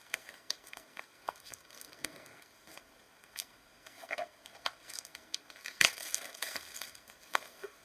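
Clear plastic shrink wrap being torn and peeled off a cardboard trading-card booster box, crinkling and crackling in quick irregular bursts. The crackling grows busier in the second half, with one sharp, louder crack about five and a half seconds in.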